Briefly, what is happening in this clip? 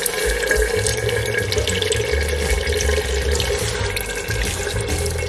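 Water pouring steadily from a watering can's spout onto pebbles in a plant pot.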